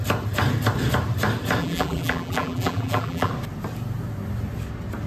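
Knife shredding lettuce against a cutting board: quick, even chops, about three or four a second, that stop about three and a half seconds in. A steady low hum runs underneath.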